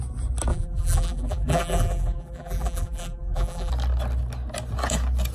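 Cardboard box and clear plastic insert tray being handled: a few sharp clicks and scrapes, the loudest about one and a half seconds in, over a steady low hum.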